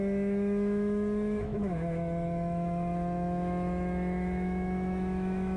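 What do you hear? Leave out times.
Ford Puma 1.7 four-cylinder engine, swapped into a Mk5 Fiesta and breathing through a 4-2-1 manifold and decat exhaust, heard from inside the cabin under hard track driving.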